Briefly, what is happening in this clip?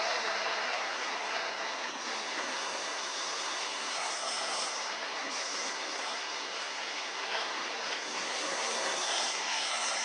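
High Speed Train led by a Class 43 diesel power car rolling past at low speed over pointwork.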